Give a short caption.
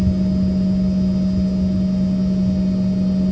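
Cabin noise of an Embraer ERJ-135 regional jet taxiing, heard from a window seat: its rear-mounted turbofans and onboard systems make a steady low-pitched hum over an uneven low rumble.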